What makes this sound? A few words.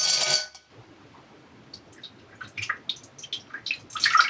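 food preparation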